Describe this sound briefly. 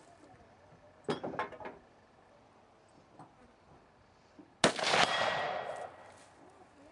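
A single shot from a Stag Arms AR-style rifle in 6.8 SPC.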